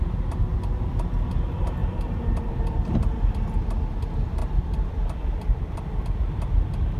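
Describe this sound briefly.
Steady low road rumble of a car moving in highway traffic, with a faint fast regular ticking over it.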